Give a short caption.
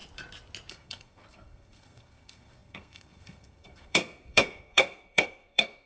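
Hand hammer striking hot steel on an anvil while forge welding a 5160 and 1095 billet.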